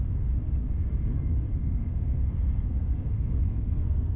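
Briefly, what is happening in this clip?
Shinkansen bullet train running at speed: a steady, loud low rumble.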